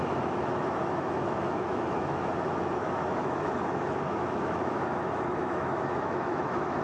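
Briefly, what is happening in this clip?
Steady cabin noise of a Bombardier CRJ700 regional jet in flight: the rush of air past the fuselage and a constant hum from its rear-mounted turbofan engines, unchanging throughout.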